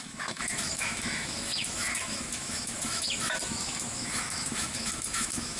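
Slit eggplants being turned and rubbed with spices by hand in a steel bowl, giving soft rustles and light knocks, over a steady low background noise with a few short high calls.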